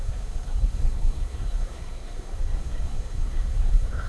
Ambient sound of birds, dogs, and wind recorded at Hickory Hill Park in Iowa City. Recorded on H4n Pro.
Johnson County, Iowa, United States, 23 January 2022